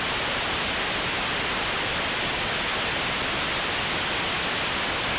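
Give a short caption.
Wind rushing over an action camera's microphone on a motorcycle at motorway speed: a loud, steady, even noise with no engine note standing out.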